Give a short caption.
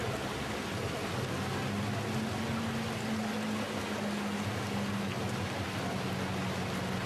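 Heavy rain falling onto a flooded street, a loud steady hiss of drops striking standing water.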